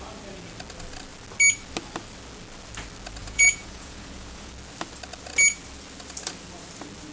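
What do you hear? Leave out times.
SmartWitness SVC100GPS dash camera beeping.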